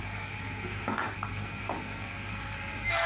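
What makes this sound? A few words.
table saw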